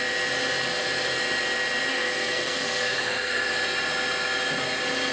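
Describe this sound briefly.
Okuma LB-15M Mark II CNC lathe's spindle running at a steady speed with a chucked workpiece: a steady machine whine made of several fixed tones over a hum, not changing in pitch or level.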